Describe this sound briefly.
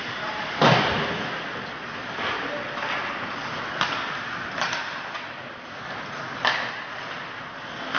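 Ice hockey play: irregular sharp knocks and clacks of sticks and puck against the boards.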